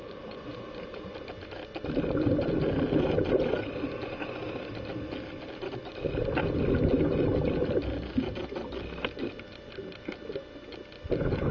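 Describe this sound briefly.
Scuba regulator breathing underwater.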